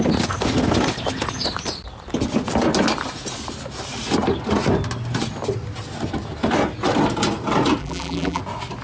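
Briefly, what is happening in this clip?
Irregular knocks, clicks and rattles of metal and plastic truck body parts and tools being handled.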